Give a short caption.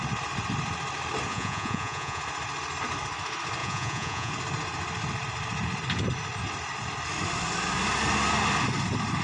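Iveco side-loader garbage truck's diesel engine running and revving up and down as the truck drives up.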